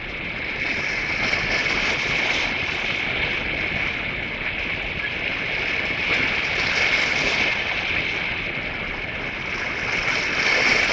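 Sea waves breaking and washing over the rocks of a breakwater, a steady rushing noise that swells a little near the end, with a constant high-pitched hiss running through it.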